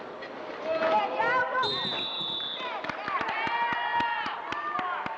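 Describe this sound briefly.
Voices calling and shouting across a gym.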